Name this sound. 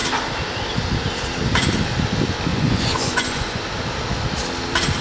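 machinery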